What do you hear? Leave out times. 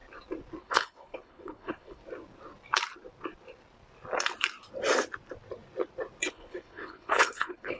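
Close-miked eating of thick noodles.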